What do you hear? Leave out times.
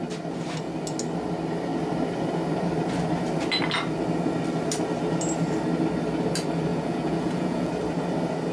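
Hand hammer striking hot 1084 steel on an anvil, forging a knife blade.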